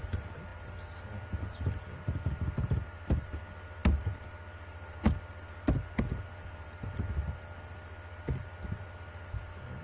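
Computer keyboard keys being typed in irregular taps and knocks, a few sharper than the rest, over a steady electrical hum.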